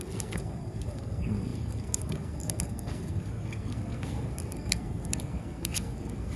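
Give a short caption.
A giant freshwater prawn's shell being peeled off by hand: scattered small cracks, clicks and crinkling as the shell segments come away, over a steady low background hum.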